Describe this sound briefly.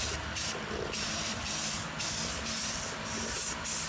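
Aerosol spray-paint can hissing in short repeated bursts as blue paint is sprayed on.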